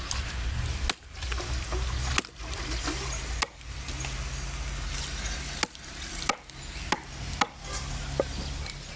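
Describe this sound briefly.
A hatchet chopping a cow's foot on a wooden stump block: sharp knocks at uneven intervals over a low rumble.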